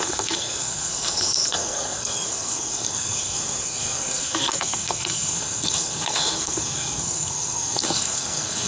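Insects chirring steadily in a high pitch, with a few scattered sharp clicks and taps from small hand tools being handled while roasted hickory nuts are cracked.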